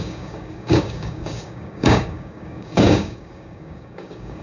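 Stacks of books being taken off a cabinet shelf and set down on a desktop: four dull thumps about a second apart, the loudest about three seconds in.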